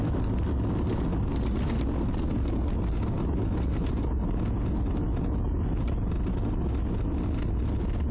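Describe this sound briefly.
Cabin noise inside a moving Volkswagen Passat: a steady low rumble of engine and tyres on the road.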